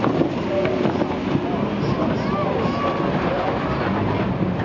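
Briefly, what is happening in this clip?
Several racing vans' engines revving and running together around a banger-racing oval, with a voice over the loudspeakers.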